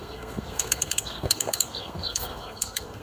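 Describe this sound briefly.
Small birds chirp faintly throughout.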